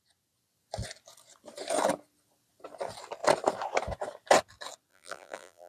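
White paper mailing envelope being torn open and handled, crinkling and tearing in two spells with a sharp crackle a little past the middle.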